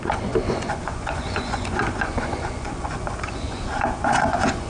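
Manual Phillips screwdriver working screws in a hoverboard's metal frame: irregular small metallic clicks and ticks, with a quick cluster of clicks about four seconds in.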